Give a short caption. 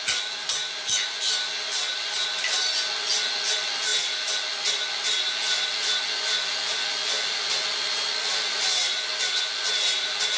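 Angle grinder with a chainsaw carving disc hollowing out an ash bowl blank: a steady motor whine under rough, rasping cutting that swells and eases as the disc is fanned back and forth through the wood, with a spatter of sharp ticks from flying chips.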